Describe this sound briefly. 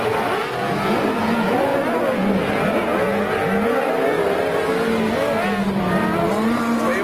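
Several kartcross buggies racing, their high-revving motorcycle engines overlapping and rising and falling in pitch as they accelerate, lift off and shift.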